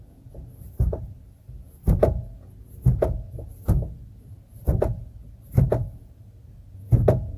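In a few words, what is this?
wrench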